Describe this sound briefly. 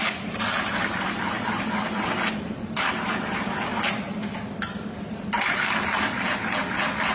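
Metal-spinning lathe turning a large sheet-metal satellite dish.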